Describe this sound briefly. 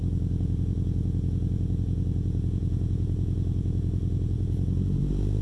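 Toyota 86's 2.0-litre flat-four, breathing through unequal-length headers and a catless aftermarket exhaust, idling steadily.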